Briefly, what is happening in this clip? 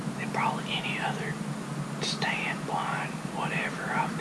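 A man whispering in short breathy phrases, over a steady low hum.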